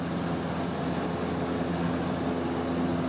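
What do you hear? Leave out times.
Cessna 172SP's four-cylinder Lycoming IO-360 engine and propeller running steadily in flight, heard from inside the cabin as a loud, even drone that holds one pitch throughout.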